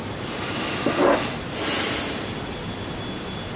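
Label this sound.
doorbell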